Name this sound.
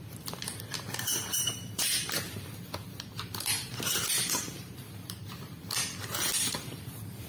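shotgun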